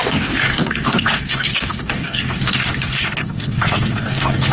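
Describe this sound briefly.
Water trickling and lapping around a small outrigger boat's hull.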